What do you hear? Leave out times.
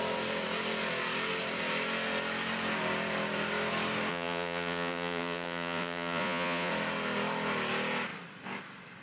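Lifted square-body pickup's engine revving hard under load as the truck churns through a mud hole.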